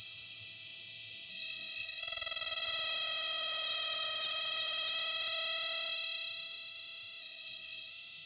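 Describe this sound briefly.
Cicada's mating call: a loud, unbroken high buzz held on one steady pitch.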